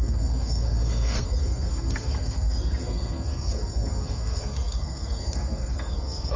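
A steady high-pitched insect chorus chirring over a low rumble, with a few faint knocks as lumps of lychee-wood charcoal are set into a small barrel stove with tongs.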